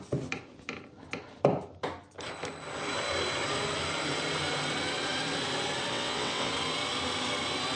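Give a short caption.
Fanttik S1 APEX electric screwdriver driving a skateboard truck bolt out of the deck. A few clicks and knocks of handling come first.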